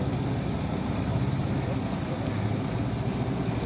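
An engine running steadily with a low hum, its pitch dipping slightly for a moment around the middle.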